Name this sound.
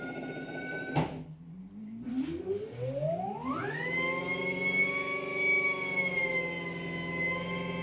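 electric motor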